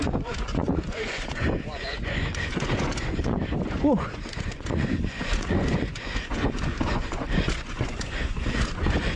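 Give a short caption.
Mountain bike ridden fast down a rough dirt trail, recorded on the bike or rider: a constant rattle and clatter of the bike over roots and bumps, with tyres on dirt and wind rumbling on the microphone.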